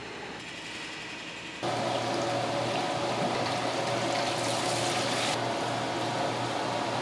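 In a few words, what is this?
running tap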